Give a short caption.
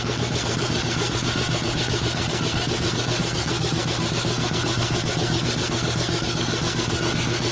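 Champion two-stage air compressor with an R15 pump driven by a 3 hp single-phase electric motor, running steadily with a fast, even pulse of pump strokes over a low hum.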